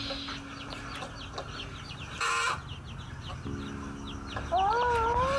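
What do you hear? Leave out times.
Hen clucking.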